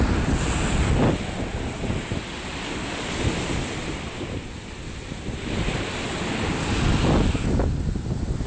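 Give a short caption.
Ocean surf washing in, with wind buffeting the microphone.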